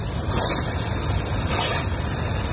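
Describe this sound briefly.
A jet of water spraying with a steady high hiss, broken by many sudden splashing bursts as dogs bite and lap at the stream.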